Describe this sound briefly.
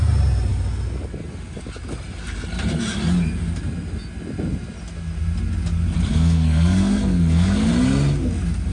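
Rock-crawler buggy engine revving up and down in repeated short throttle bursts while climbing over boulders under load.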